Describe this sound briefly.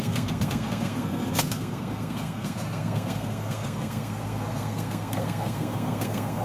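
Miniature railway train running steadily along 10¼-inch gauge track, heard from its rear coach: a continuous rumble and rattle of the coaches on the rails with a steady low hum.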